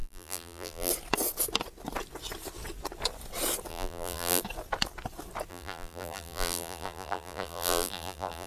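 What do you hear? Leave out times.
Close-miked eating of fried rice: wet mouth smacking and chewing with many quick irregular clicks, with chopsticks scraping and tapping against the bowl as rice is shovelled in.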